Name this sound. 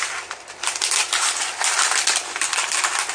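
snack wrapper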